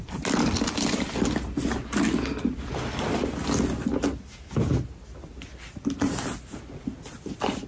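Handling noise as a leather crossbody bag is slung over the shoulder and settled in place: rustling of clothing and strap with light, irregular clicks. There is one stronger soft thump just before five seconds in, then fainter, sparser rustles.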